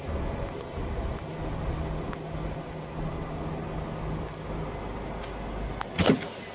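Car running, heard from inside the cabin: a steady low engine and road rumble. Near the end comes a single loud thump, after which the rumble drops away.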